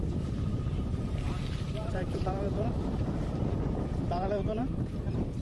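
Wind rumbling on the microphone from a moving motorcycle, with road and engine noise underneath.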